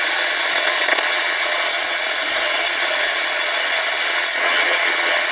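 Steady static hiss from the KNSTAR RX-608ACW portable radio's speaker, tuned near the bottom of the AM (medium wave) band with no station locked in.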